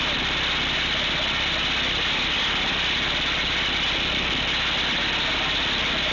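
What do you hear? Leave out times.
Air hammer on a digger derrick truck drilling a power pole hole through solid rock, with the truck's engine running; a loud, steady, unbroken din.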